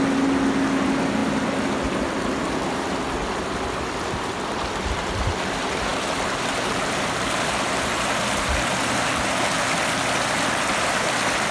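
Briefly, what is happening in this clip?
Muddy pond overflow water rushing and churning over rocks in a shallow channel.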